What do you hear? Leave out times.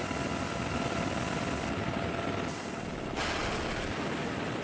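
UH-1Y Venom helicopter in flight, heard from inside the cabin: a loud, steady rush of rotor and airflow with several steady turbine whine tones on top.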